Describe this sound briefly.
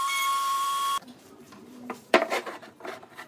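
Table-mounted router running at speed with a steady high-pitched whine and hiss as its bearing-guided trim bit cuts the inside edge of a segmented wooden ring.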